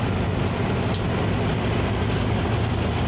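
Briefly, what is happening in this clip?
GE-A class diesel-electric locomotive standing with its diesel engine idling: a steady, even engine rumble with a low hum, with faint sharp clicks now and then.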